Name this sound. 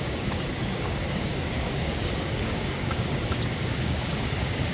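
wind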